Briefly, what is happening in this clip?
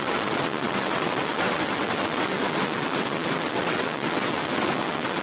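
River water pouring over a small rocky cascade into white-water rapids: a loud, steady rush of water.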